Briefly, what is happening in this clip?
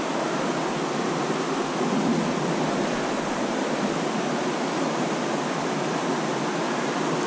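Steady, even rush of flowing stream water.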